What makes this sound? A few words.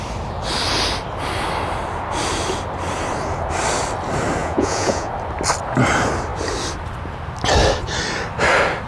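breathing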